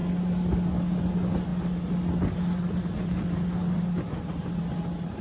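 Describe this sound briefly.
Motorboat engine running steadily at speed, with water rushing and spraying past the hull.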